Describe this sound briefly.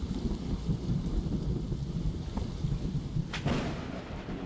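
Thunderstorm.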